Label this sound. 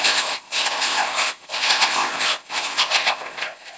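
ice auger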